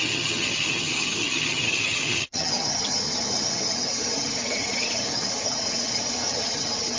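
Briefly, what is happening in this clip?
Manual toothbrush scrubbing teeth.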